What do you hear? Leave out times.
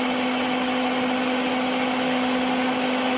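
Countertop blender running on its low setting.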